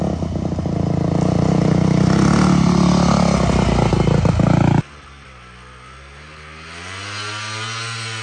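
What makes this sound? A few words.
dirt bike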